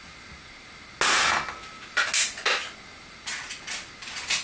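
A Webley Nemesis single-stroke pneumatic air pistol fires one shot about half a second in, a sharp crack with a short tail. Several lighter clicks and knocks follow over the next few seconds.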